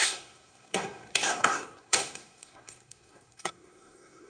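A spatula stirring a simmering curry in a kadai, with four or five short scraping strokes against the pan, then a single sharp clink about three and a half seconds in as a glass lid goes on the pan.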